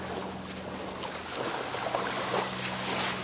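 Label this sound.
surf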